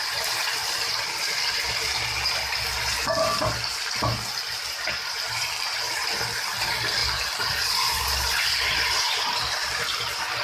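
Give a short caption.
Thick onion-tomato gravy with peas and mushrooms sizzling steadily in a kadhai on a gas flame, with a few sharp knocks.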